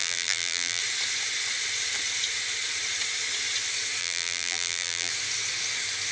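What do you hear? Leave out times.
Slices of overnight-marinated beef satay frying in a little oil in a pan, sizzling steadily. A few sharp pops of spattering oil come through.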